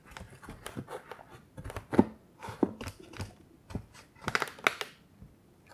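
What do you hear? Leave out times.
Fingers scratching and rubbing the green felt lining of a wooden chess box and touching the wooden chess pieces in their slots. It makes a run of irregular soft scratches and light clicks, picked up close to the microphone.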